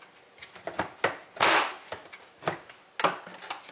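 Plastic evaporator cover of a Samsung RB1955 fridge-freezer being pressed and snapped into place: a series of irregular clicks and knocks, the loudest about one and a half seconds in.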